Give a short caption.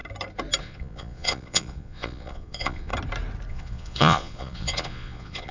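Irregular metal clicks and clinks of a truck's spring brake chamber being handled and worked into place on the disc brake caliper.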